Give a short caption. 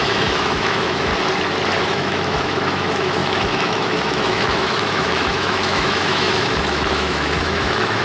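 Starch-coated diced chicken thigh frying in a wok of hot oil: a loud, steady sizzle as the pieces par-fry, stirred with chopsticks.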